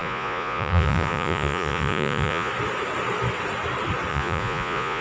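Steady background hiss with a faint, steady high-pitched tone running through it, and soft, irregular low rumbles.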